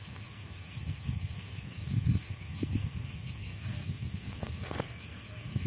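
Outdoor ambience: a steady high-pitched insect chorus, with irregular low rumbles on the microphone and a single click about four and a half seconds in.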